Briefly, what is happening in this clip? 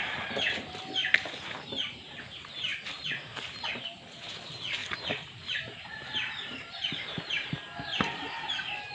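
Chickens clucking, mixed with clicks and rustling from hands working in a bowl of flour and handling an egg.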